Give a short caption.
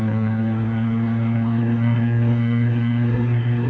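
Honda Today 50cc scooter's four-stroke single-cylinder engine, heard from inside the under-seat helmet compartment while riding.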